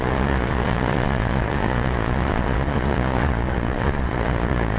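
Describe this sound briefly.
A 2011 Lotus Elise at speed on a racetrack: a heavy rush of wind and road noise over the microphone, with the car's four-cylinder engine running underneath.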